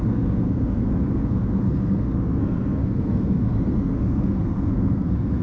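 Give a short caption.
Steady low rumble of cabin noise inside a Boeing 747-8 airliner, engine and airflow noise with no changes in level.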